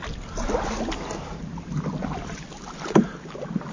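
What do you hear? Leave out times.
Canoe paddles dipping and pulling through calm lake water, with splashes, drips and a few short knocks.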